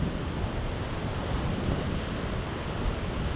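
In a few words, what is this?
wind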